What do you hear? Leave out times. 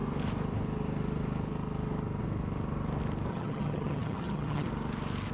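Small gas engine of a paddle mortar mixer running steadily at a constant speed, with a few short knocks and scrapes mixed in as it is loaded for a batch of mortar.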